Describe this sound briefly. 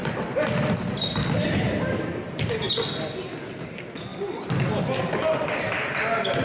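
Basketball game sounds in a gym.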